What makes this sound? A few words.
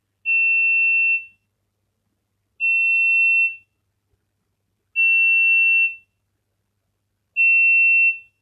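buzzer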